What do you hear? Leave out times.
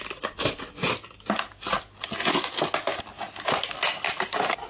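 Clear plastic toy packaging crinkling and crackling as it is pulled apart by hand to free an action figure.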